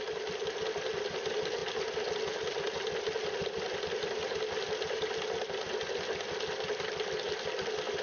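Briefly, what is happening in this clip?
Single-cylinder air-cooled Wolseley WD2 stationary engine running steadily, belt-driving a Stuart Turner water pump that pours water into a tub. The pump, with a new big-end bearing, still has a knock that the owner cannot trace and wonders could be a valve.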